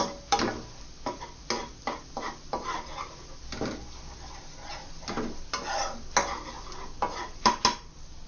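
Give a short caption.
Metal ladle scraping and knocking against a nonstick wok in irregular strokes as minced shallots and garlic are stir-fried over low heat, with a faint sizzle underneath as they fry dry.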